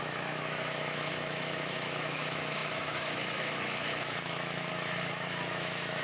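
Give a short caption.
A small engine running with a steady, unchanging hum while a spinning chair-swing ride turns, with people's voices mixed in.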